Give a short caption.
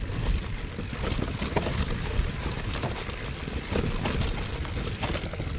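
Mountain bike riding down a rough, stony singletrack: a heavy rumble of wind on the microphone, with tyres crunching over the ground and the bike rattling and clicking over bumps.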